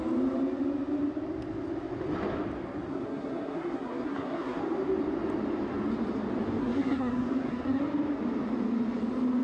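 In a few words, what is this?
engine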